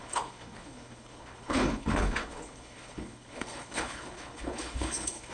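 A door being opened and footsteps in a hallway: scattered clicks and knocks, with the loudest cluster of thuds about one and a half seconds in and a few light, high clinks near the end.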